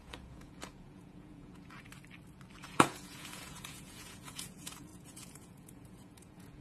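A clear film bubble filled with glitter bursts with one sharp pop about three seconds in, after a few faint clicks as it is squeezed. Crinkling and rustling follow as the burst film is rubbed and crumpled between the fingertips.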